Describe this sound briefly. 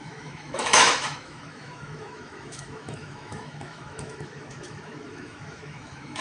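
A spoon scraping and scooping through cooked rice in a pan, four short bursts of scraping with a few light ticks between.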